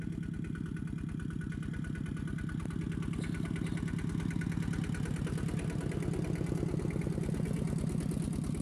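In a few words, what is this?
tractor engine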